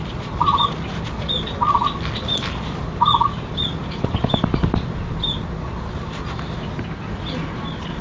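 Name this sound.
bird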